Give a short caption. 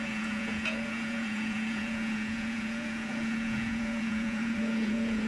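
Countertop blender running steadily as it blends leafy greens into juice.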